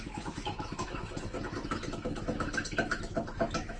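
Liquid poured from a plastic bottle into a stemmed glass: a faint, continuous trickle as the glass fills.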